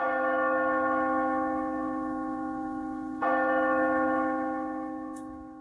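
Two struck bell-like chimes about three seconds apart, each ringing out and slowly fading, over a low steady drone.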